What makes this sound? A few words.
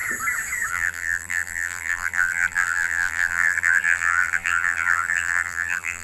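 birds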